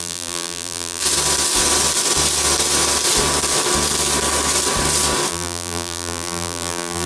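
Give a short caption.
Raw rice with grated carrot and onion frying in oil in a nonstick frying pan: a steady quiet sizzle with the repeated scrape of a spatula stirring it.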